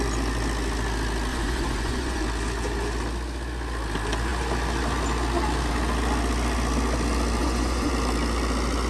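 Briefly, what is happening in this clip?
Komatsu D31P crawler bulldozer's diesel engine running steadily.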